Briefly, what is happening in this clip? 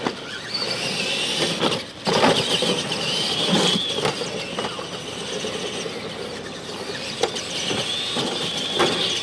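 Two radio-controlled monster trucks racing over a dirt track: their electric motors and gears whine, rising and falling in pitch with the throttle. Repeated thumps and clatters come as the trucks hit the ramps and land.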